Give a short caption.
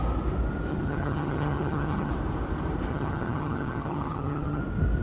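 An emergency-vehicle siren in a slow wail.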